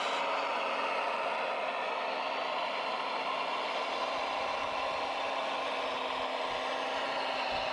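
Radio-controlled Liebherr R970 model hydraulic excavator running: a steady whine from its electric motors and hydraulic pump as it tracks and slews, its pitch shifting slightly with the load.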